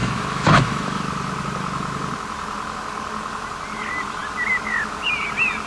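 A roe deer barking: two loud calls, one at the start and one under a second later, ending a series. Birds chirp faintly near the end.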